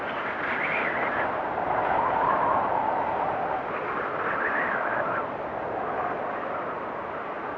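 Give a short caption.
Strong wind blowing in a snowstorm: a steady rush that swells in several gusts.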